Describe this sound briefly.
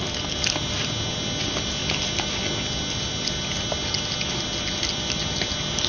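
A mother dog licking her newborn puppy clean after birth: scattered short, wet licking and smacking sounds from her mouth.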